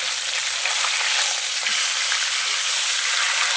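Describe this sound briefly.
A whole fish sizzling in hot oil in an iron wok.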